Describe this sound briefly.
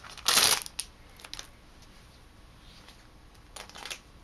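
Foil trading-card booster packs crinkling and rustling as a pack is pulled out of the display box.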